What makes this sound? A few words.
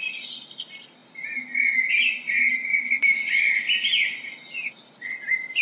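blackbird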